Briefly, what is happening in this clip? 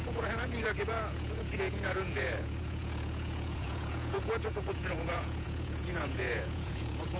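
Honda CB750K4's air-cooled inline-four engine idling steadily and loudly.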